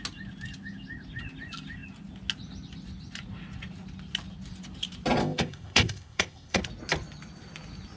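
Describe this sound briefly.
Scattered metallic clicks and knocks of hand tools on the brake caliper and pads of a Can-Am Maverick X3 as the old pads are worked out, with a few louder knocks, over a steady low hum.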